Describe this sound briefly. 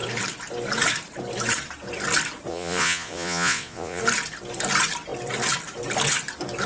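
Consul CWL16AB top-load washing machine agitating its load in water, probably in the rinse just before draining.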